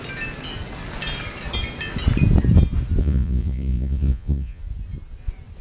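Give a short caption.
Wind chimes tinkling in scattered, irregular strikes.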